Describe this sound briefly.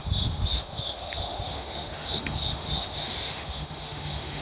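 Insects calling.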